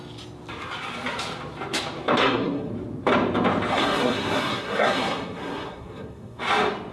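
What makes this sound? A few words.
welder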